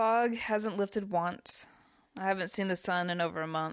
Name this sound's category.
Speech > Solo speech